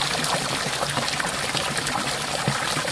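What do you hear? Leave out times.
Running water: a steady rush of flowing water.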